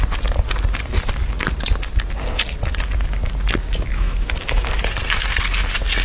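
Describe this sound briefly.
A person biting and chewing a soft taro-paste crêpe close to the microphone, with a dense, irregular run of small mouth clicks.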